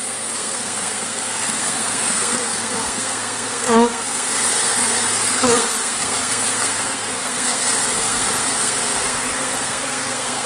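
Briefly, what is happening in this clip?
A mass of honey bees buzzing as a package of bees is shaken out of its plastic cage into a hive box.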